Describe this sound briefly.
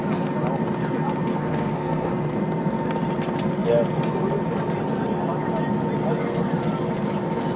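Airliner cabin noise while taxiing: the jet engines at idle give a steady rumble with a constant high whine, under indistinct passenger chatter.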